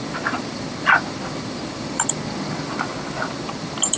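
A few faint computer mouse clicks over near silence: a single click at the start, a softer one about a second in, then two quick pairs about two and four seconds in.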